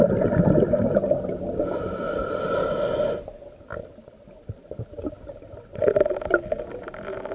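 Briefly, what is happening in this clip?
Scuba diver breathing through a regulator underwater: four long, bubbling exhalations alternate with shorter hissing inhalations.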